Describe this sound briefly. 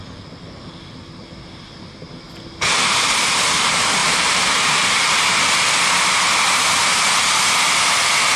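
A steam locomotive's safety valve lifting and blowing off steam.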